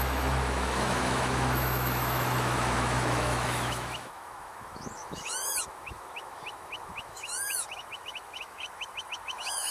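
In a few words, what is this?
traffic, birds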